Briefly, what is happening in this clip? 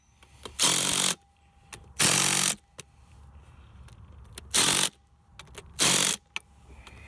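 Ridgid cordless impact driver running pump casing bolts down in about seven short bursts.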